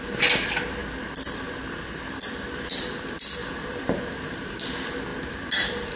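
Metal spoon and fork clinking and scraping against a small glass bowl as salted pollock roe is scraped out of its skin, about eight sharp clinks at uneven intervals.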